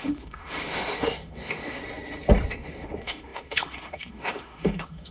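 Two people eating instant ramen noodles with forks: slurping and chewing, with small clicks of forks on bowls and a dull knock about two seconds in.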